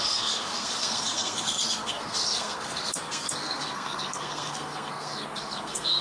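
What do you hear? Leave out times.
Several small wild birds chirping and singing, with short, frequent high calls and trills over a steady outdoor hiss.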